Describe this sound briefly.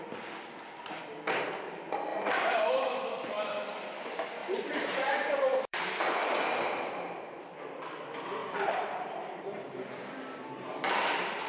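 Several sharp clacks and thuds of stocks being placed and colliding on the court, in a reverberant hall, over background talk.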